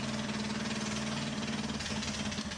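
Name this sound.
small engine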